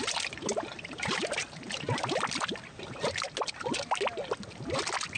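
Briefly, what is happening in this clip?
Mud pot bubbling.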